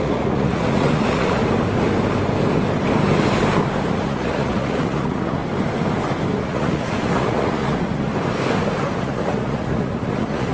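Wind buffeting the microphone over the sound of open sea water: a steady, noisy rush that swells and eases slightly.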